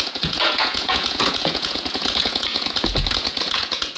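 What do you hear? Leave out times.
Rapid paintball marker fire.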